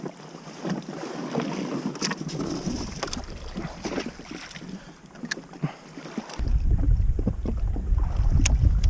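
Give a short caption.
Wind on the microphone and sea water lapping at the hull of a drifting jet ski, with scattered small clicks and knocks from fishing tackle being handled.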